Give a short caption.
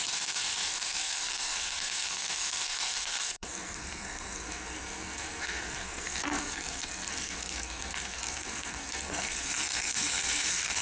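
Chopped onions, garlic and green chillies sizzling in hot oil in a kadai while being stirred and scraped with a spatula.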